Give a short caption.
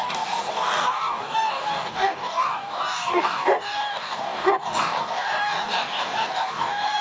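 A large flock of white domestic geese honking, many short calls overlapping at once without a pause.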